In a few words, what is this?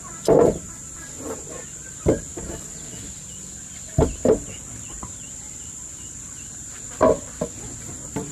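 chicken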